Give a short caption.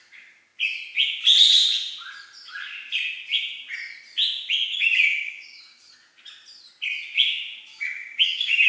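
Red-whiskered bulbul singing, a continuous chattering run of short, quick whistled phrases, with a few louder, sharper notes among them.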